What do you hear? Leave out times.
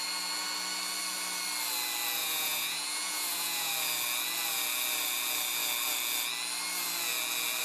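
Dremel rotary tool running with a brass wire brush bit, a steady high whine whose pitch dips again and again as the brush is pressed against a spark plug's ground electrode to smooth its filed edges.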